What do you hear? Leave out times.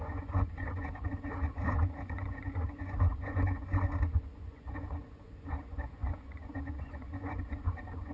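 Wind buffeting the microphone of a GoPro hanging from a kite line: an uneven low rumble that swells and falls in gusts, with a faint steady hum above it.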